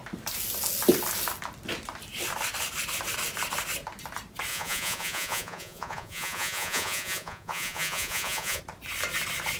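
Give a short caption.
Brush scrubbing a bare small-block 350 V8 engine block soaked in degreaser.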